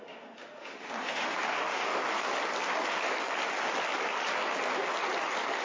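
Audience applauding, swelling about half a second in, holding steady, and starting to die down near the end.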